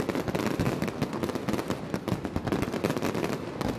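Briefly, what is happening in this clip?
Fireworks display with shells bursting in a dense, unbroken barrage of rapid bangs and pops.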